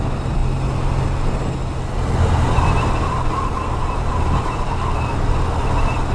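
Norton Commando parallel-twin engine running steadily while the motorcycle is ridden at road speed, with wind rushing over the microphone. A faint steady whine joins about two and a half seconds in.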